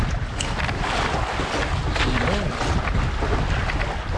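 Wind buffeting the microphone over the steady rushing noise of a boat at sea.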